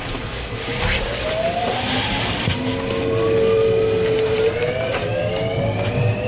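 Hitachi IGBT VVVF inverter and traction motors of a JR West 223 series 2500 subseries electric train whining as the train accelerates. Several tones rise in pitch together, one holding steady for about two seconds before climbing again, over low running rumble, with one sharp click about two and a half seconds in.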